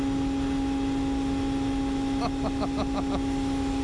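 Arctic Cat Catalyst 600 two-stroke snowmobile engine running hard at a steady high speed, its pitch held level as the sled keeps pulling, with a low rush of wind and track noise beneath.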